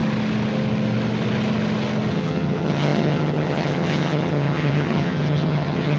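Twin-engine propeller airplane taking off, its engines running steadily.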